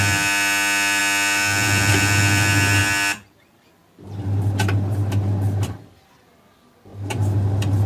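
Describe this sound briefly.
A few small clicks as the plug goes into the socket.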